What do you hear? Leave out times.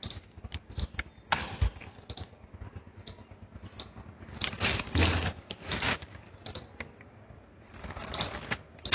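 Dry leaves crackling and rustling as they catch and burn in a small open fire.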